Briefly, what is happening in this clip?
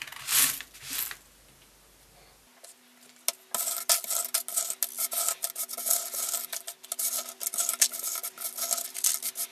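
Loose metal coins clinking, pouring and sliding on a tabletop as hands sweep and scatter them, in bursts of jingling.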